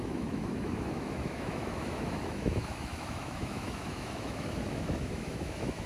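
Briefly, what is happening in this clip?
Ocean surf breaking and washing up a sandy beach.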